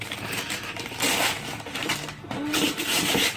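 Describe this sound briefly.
Gift wrapping paper being torn and crinkled as a present is unwrapped.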